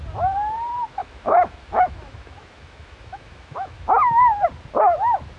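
Harnessed sled dogs whining and yelping. A long rising whine comes about half a second in, then two sharp yelps. Wavering whines and more yelps follow near the end.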